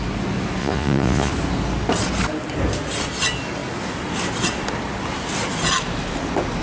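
Cleaver knocking and scraping on a wooden chopping board as pig liver is sliced, in a few irregular strokes, the sharpest about six seconds in.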